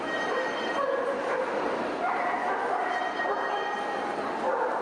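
A dog barking and yipping, with drawn-out whining cries, over the steady chatter of a crowd in a large, echoing hall.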